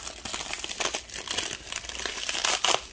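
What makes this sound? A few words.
plastic wrap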